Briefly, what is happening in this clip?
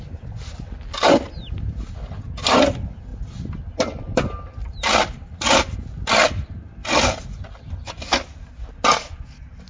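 Steel spade blade scraping and cutting into a heap of earth on hard ground, turning it over stroke after stroke.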